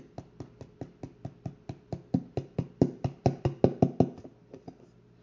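Rapid, evenly spaced tapping, about four taps a second, growing louder and then stopping about four seconds in.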